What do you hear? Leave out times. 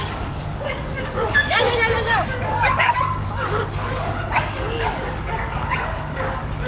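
Dogs barking with many short, high yips scattered throughout, over voices talking.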